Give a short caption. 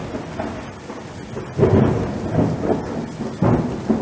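Thunderstorm.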